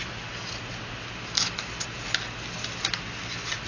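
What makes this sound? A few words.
paper handling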